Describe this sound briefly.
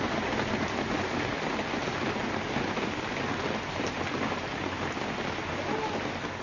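Steady rain falling on wet paving and puddles, an even hiss with no rhythm.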